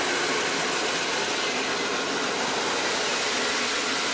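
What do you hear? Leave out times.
A train of passenger coaches rolling past along the platform track.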